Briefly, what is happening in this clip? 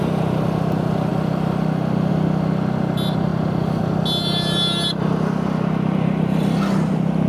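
Motor scooter engine running steadily at cruising speed, with wind and tyre noise on the road.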